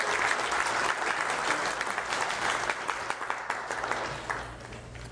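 Audience applauding, a dense patter of many hands clapping that dies down about four and a half seconds in.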